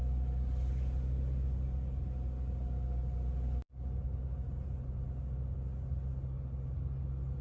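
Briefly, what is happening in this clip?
Car cabin noise while driving: a steady low rumble of engine and tyres on the road, heard from inside the car. It drops out for an instant at several points.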